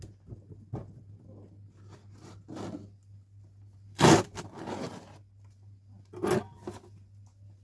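Hands pressing and working bonsai substrate in the pot: small gritty scrapes and crunches, with two louder scraping bursts about four and six seconds in.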